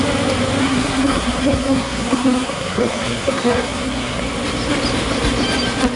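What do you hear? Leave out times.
A dense swarm of defensive honey bees buzzing close around the microphone: a steady, many-voiced drone, wavering a little in pitch as bees pass near.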